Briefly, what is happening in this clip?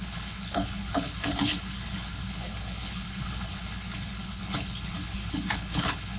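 Bell pepper strips sizzling steadily as they sauté in oil in a stainless steel skillet. Metal tongs click against the pan several times as the peppers are stirred and turned.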